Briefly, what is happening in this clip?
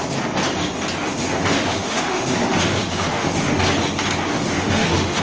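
High-speed paper cup making machine running: a steady, dense mechanical clatter of rapid repeating clicks and knocks.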